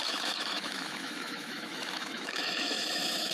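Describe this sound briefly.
Water poured from a jug into an open PVC condensate drain pipe, splashing and gurgling down the muddy, partly clogged line, in two louder spells.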